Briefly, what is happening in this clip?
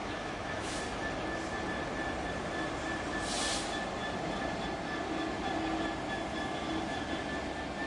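A pair of EWS Class 66 diesel-electric locomotives passing close at low speed, their two-stroke V12 engines running under a steady rumble.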